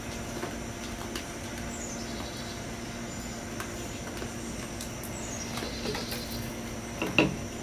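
A deer eating corn from a plastic bucket, with scattered faint crunches and clicks, over a steady insect drone and a couple of short bird chirps. A sharp knock comes about seven and a half seconds in.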